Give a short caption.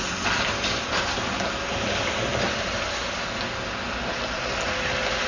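Busy street traffic: cars and a van driving past close by, engines and tyres running steadily, with trams rolling slowly through the junction behind them.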